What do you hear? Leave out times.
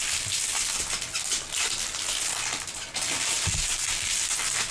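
Foil Topps Chrome trading-card pack wrappers crinkling and tearing as packs are ripped open and handled, with many small sharp clicks and rustles.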